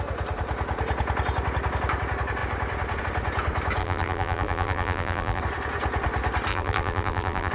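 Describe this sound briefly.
Sanedo mini tractor's engine running steadily with a rapid chugging beat as it pulls a weeding bar between crop rows.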